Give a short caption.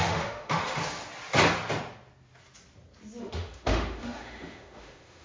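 Kitchen oven being handled while it is set to preheat: rummaging.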